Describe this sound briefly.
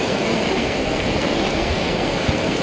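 Steady rushing noise of the flooded river's water flowing past, with a few faint low knocks.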